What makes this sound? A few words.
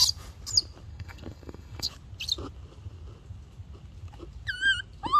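monkey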